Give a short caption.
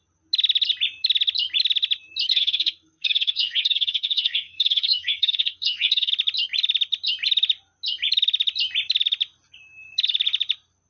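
Female prinia (prenjak) calling: a long run of short, fast, rattling 'tir' trills, one after another with brief gaps.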